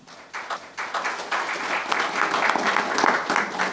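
Applause from a group of people clapping, building up after the first second with a few sharp individual claps standing out, then thinning out near the end.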